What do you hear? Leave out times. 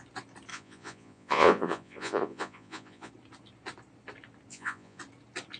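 Close-miked eating sounds: wet chewing and mouth clicks of someone eating spicy mutton curry with rice, in a quick uneven patter.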